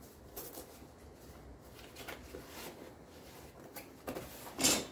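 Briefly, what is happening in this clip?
Chainsaw chaps being put on and fastened: short, scattered rustles of the stiff multi-layer fabric and clicks of the waist belt and leg straps, about a dozen at irregular intervals.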